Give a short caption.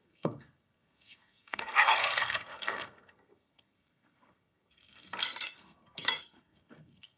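Kitchen handling sounds: a metal spoon clinking against a glass salad bowl and a loud rustling scoop of dressed lettuce.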